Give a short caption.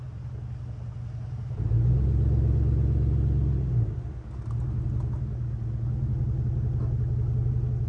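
Jeep Commander SUV's engine running as it drives slowly towing a small off-road trailer, a steady low engine note.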